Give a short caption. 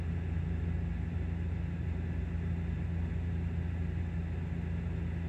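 Bombardier Q400's Pratt & Whitney PW150A turboprops and six-bladed propellers droning steadily, heard inside the passenger cabin: a loud, even, low hum with a strong deep tone and its overtone.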